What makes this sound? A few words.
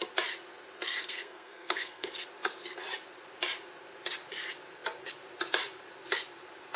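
spoon and saucepan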